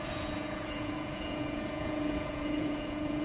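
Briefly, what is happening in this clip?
Industrial bubble washing machine running: a steady motor hum with a constant hiss.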